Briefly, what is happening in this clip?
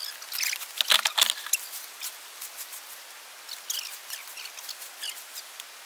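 Intermittent rustling and crackling of dry leaf litter and twigs as people step and shift about on the forest floor. Short clusters of crisp crackles come and go.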